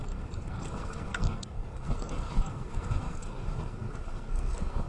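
Mountain bike riding down a rough dirt trail: tyres rumbling over dirt and rocks, with irregular clattering and knocks from the chain and frame.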